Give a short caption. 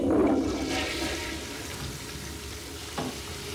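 Toilet flushing.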